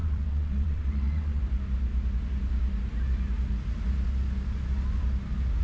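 Fountain show's water jets and spray splashing back onto the lake: a steady rushing hiss over a strong low rumble.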